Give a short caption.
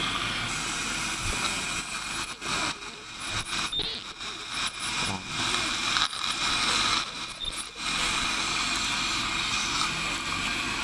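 Ultrasonic dental scaler and saliva-ejector suction running during tartar removal: a steady high-pitched hiss and whine that cuts out briefly several times.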